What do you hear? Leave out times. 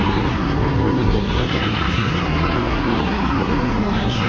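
Onboard sound of a rental go-kart lapping at speed.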